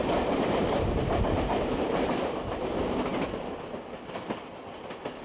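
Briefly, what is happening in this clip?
Electric commuter train pulling out and accelerating: its VVVF inverter whine climbs in pitch as it gathers speed.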